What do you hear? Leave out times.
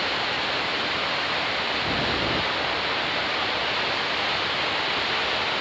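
Caspian Sea surf: a steady, even wash of waves, with a brief low thump late on.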